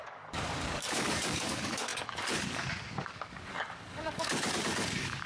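Truck-mounted heavy machine gun firing in repeated bursts of rapid shots, starting about half a second in.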